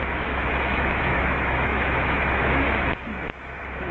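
Medium-wave AM reception on 1680 kHz through a web SDR receiver: steady static hiss with a faint, weak signal wavering underneath. About three seconds in the level drops suddenly, there is a click, and then it builds back up.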